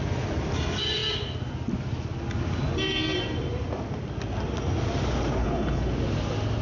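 A horn toots twice, short blasts about two seconds apart, over a steady low rumble.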